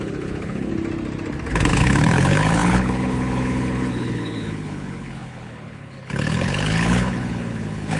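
Farmtrac 45 Smart tractor's three-cylinder diesel engine running and being revved: a sharp rise about one and a half seconds in that sinks back slowly, then two shorter blips of the throttle near the end. The mechanic is checking how much fuel the pump delivers before turning it up, because the tractor feels sluggish.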